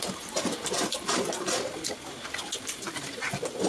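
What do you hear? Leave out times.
Close-up eating sounds: wet chewing, lip smacks and fingers picking at fried fish and rice on a banana leaf, in many short clicks.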